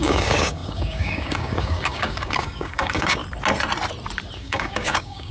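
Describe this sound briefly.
Close-miked eating sounds from meat curry eaten by hand: many sharp wet clicks and lip smacks from chewing.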